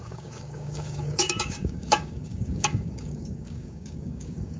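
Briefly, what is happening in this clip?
Metal slotted spoon stirring thick, wet chicken masala in a large metal pot, with a handful of sharp scrapes and knocks against the pot. A low sizzle from the cooking pot runs underneath.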